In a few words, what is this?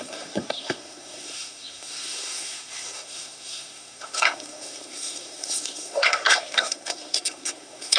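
oil tester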